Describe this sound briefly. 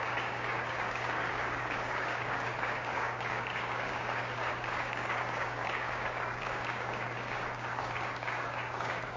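Crowd applauding steadily, with a low steady hum underneath.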